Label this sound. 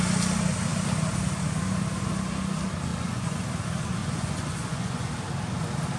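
motor vehicle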